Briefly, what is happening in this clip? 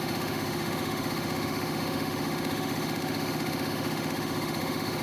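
Front-loading washing machine spinning a load of towels at a steady speed: an even motor whine over the hum of the spinning drum.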